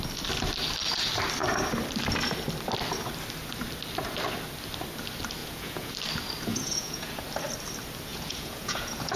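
Cats' paws pattering and scuffling on a hard floor as they wrestle and play, an irregular run of soft taps and small knocks.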